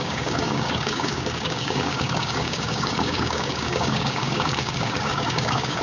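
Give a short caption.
Water running steadily from the tap into a bathtub, an even rushing that does not change.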